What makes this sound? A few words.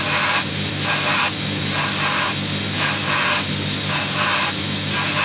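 belt grinder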